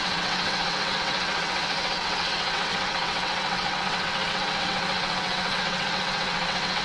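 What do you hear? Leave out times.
Super 8 film projector running: a steady motor hum with a fast, even clatter from the film-advance mechanism.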